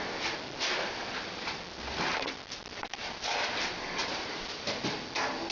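A few sharp clicks and knocks over a low steady hiss: a quick double click about two seconds in, another a moment later, and two more near the end as a hand takes hold of the metal door of a recessed electrical breaker panel.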